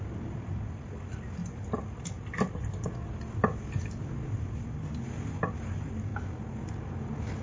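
Wet egg noodles and vegetables in sauce being pushed off a frying pan into a bowl of broth with a silicone spatula: faint wet squishes and a few light taps of the spatula on the pan, over a low steady hum.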